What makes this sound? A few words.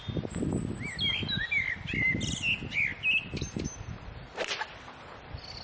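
golf club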